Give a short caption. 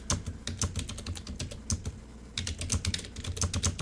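Typing on a computer keyboard.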